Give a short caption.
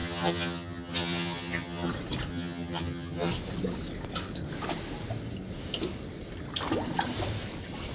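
Water lapping and trickling against the hull of a small metal boat drifting on the sea, with scattered short knocks and clicks of gear being handled on board.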